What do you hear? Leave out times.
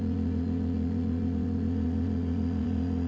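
ATV engine running at a steady speed while riding on a trail.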